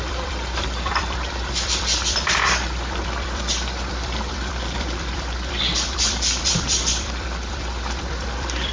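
Pork igado stew simmering and bubbling in a wok, with a wooden spoon stirring and clicking against the pan in two bursts, about one and a half to two and a half seconds in and again around five and a half to six and a half seconds in.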